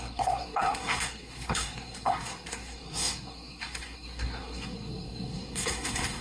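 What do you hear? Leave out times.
Utensils clinking and scraping against a small metal saucepan as fish-sauce glaze is scooped out over fried chicken wings.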